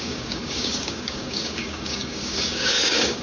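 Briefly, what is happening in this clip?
Eating roasted beef bone marrow: a few small clicks of chopsticks working inside the bone.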